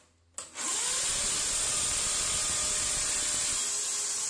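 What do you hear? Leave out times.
Electric drill boring into a ceramic-tiled wall.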